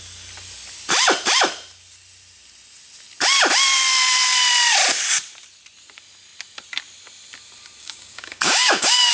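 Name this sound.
air ratchet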